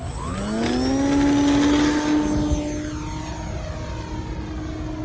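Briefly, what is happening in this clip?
Radio-controlled model airplane's motor and propeller throttling up for takeoff.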